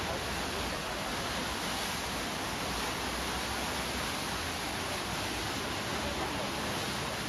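Fast canal water surging over a step in the stream bed and breaking into a standing river wave: a steady, unbroken rush of white water.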